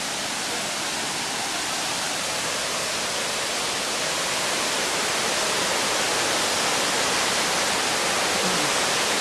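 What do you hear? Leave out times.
Victoria Falls.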